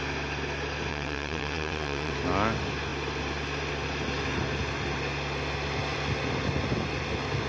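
Yanmar 494 tractor's diesel engine running steadily under load, driving on cage wheels through a flooded, muddy rice paddy while tilling.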